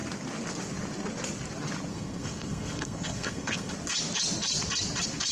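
Baby macaque squeaking: a few scattered short, high squeaks, then a quick run of them about four seconds in.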